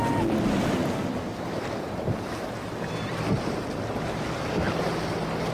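Powerboat running through choppy inlet water: a steady rush of waves and spray, with wind buffeting the microphone. A single outboard engine's steady low hum comes in during the second half, and there are a few brief knocks.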